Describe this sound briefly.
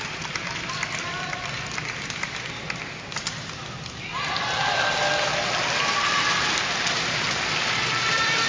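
Badminton rackets striking a shuttlecock in a rally.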